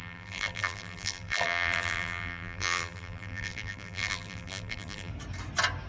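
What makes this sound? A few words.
impact wrench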